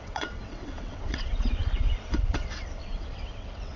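Thermos cap and cup clicking and knocking against the flask as it is handled: one sharp click about half a second in, then several lighter knocks over a low handling rumble, with small birds chirping faintly in the background.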